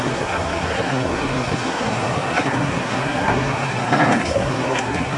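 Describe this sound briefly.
Hyundai crawler excavator's diesel engine running steadily under digging load, with the bucket scraping earth and stones on the slope.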